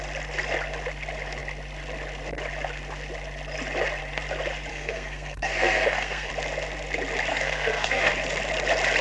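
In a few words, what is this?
water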